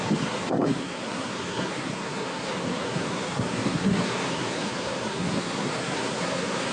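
Ocean surf breaking against a rocky shore, a steady rushing noise, with wind buffeting the microphone in a few brief loud gusts about half a second in and again, weaker, around three and a half seconds in.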